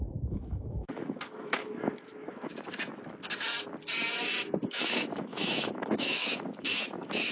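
Cordless impact driver tightening the 2 1/4-inch bolts that hold the press plate on a compressed earth block machine, running in about six short bursts over the second half. Before the bursts come a few scattered metal clicks and knocks from the bolts and tool being handled.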